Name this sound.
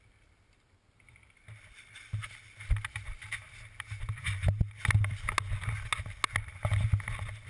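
footsteps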